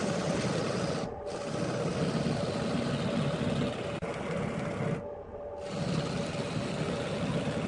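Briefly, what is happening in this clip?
A spinning wooden blank on a wood lathe being sanded by hand: a steady rasping hiss over the lathe motor's constant hum.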